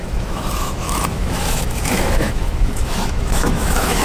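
Fillet knife sliding along the skin of a mahi-mahi fillet on a plastic cutting board, skinning it, in several short scraping strokes over a steady low rumble.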